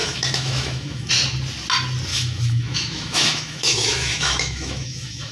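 Slotted steel spatula scraping and clinking against a steel pot and a plate as cooked okra curry is dished out: a few sharp clinks among softer scrapes, over a faint low hum.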